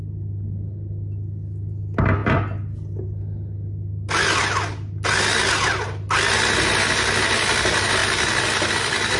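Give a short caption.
Electric hand blender with a whisk attachment whisking psyllium into beaten egg in a ceramic bowl.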